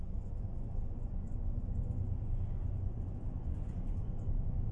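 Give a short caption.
Inside a MAN Lion's City Ü city bus under way: a steady low rumble of engine and road noise.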